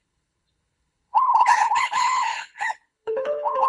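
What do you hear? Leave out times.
A rooster, likely one of the free-ranging junglefowl, crowing again and again, about five crows with silent gaps between them.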